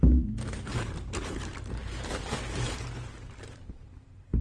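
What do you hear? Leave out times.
Wrapping paper crinkling and rustling as sneakers are lifted out of their shoebox.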